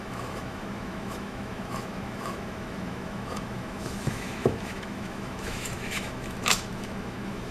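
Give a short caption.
Small metal clicks and clinks of hand work with a screw, washer and steel angle-iron fence on an electric hand planer's base.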